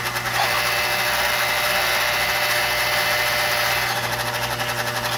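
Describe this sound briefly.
American Flyer 771 Cattle Farm accessory's solenoid-driven vibrator buzzing steadily, shaking the platform so the toy cows shuffle along the ramp toward the cattle car.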